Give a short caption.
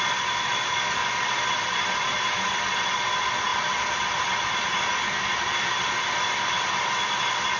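Metal lathe running steadily with its chuck and steel workpiece spinning, a steady high whine sitting over the machine's running noise.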